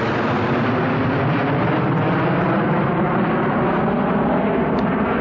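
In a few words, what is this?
jet aircraft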